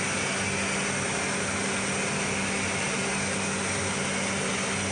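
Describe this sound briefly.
Paint spray booth's ventilation fans running: a steady drone with a constant low hum and an even rush of air.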